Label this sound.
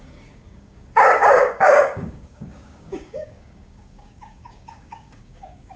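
dog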